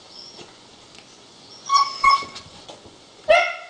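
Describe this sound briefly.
Dogs barking and yipping in short, sharp calls.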